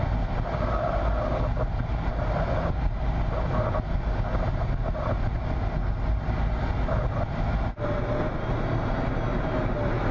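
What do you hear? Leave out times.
Steady loud rush and rumble of air and airframe inside a glider's cockpit during takeoff and flight.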